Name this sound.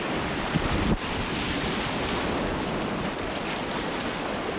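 river rapids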